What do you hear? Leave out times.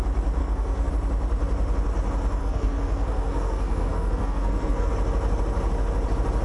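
Semi-truck's diesel engine and road noise heard inside the cab while driving: a steady, loud, low drone.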